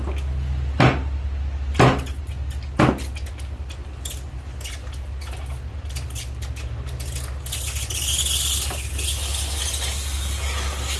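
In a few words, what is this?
steam wand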